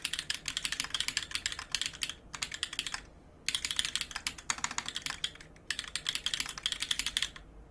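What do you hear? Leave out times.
Typing on a custom mechanical keyboard (TGR Alice case with copper plate, lubed Everglide Dark Jade Black switches, GMK Olivia keycaps): fast runs of key presses broken by short pauses.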